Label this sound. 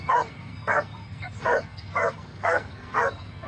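dog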